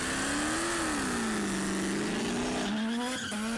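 Big-turbo Mazda RX-7's 13B rotary engine held at high revs during a burnout, the rear tyres squealing and spinning on the pavement. In the last second and a half the engine revs rise and fall several times in quick succession.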